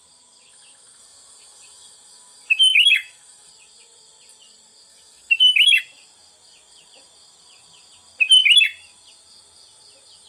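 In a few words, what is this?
bulbul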